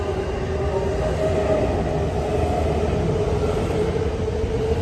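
JR East E217 series electric multiple unit accelerating away from the platform, its cars passing close by: a steady rumble of wheels on rail under a whine from the traction motors that slowly rises in pitch as the train picks up speed.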